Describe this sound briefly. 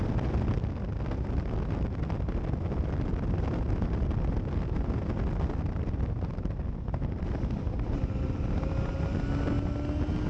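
Onboard sound of an open-cockpit Cobra-style race car at racing speed: heavy wind buffeting on the microphone over the engine, whose note rises under acceleration several times and briefly drops away in a few places.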